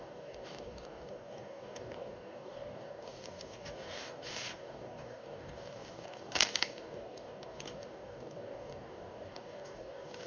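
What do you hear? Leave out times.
Steady background hum, with a few brief handling knocks and plastic rustles as frosted cupcakes and a piping bag are handled on a cutting mat.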